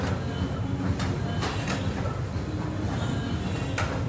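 Stationary exercise bike running under steady pedalling: a continuous low whir with irregular sharp clicks.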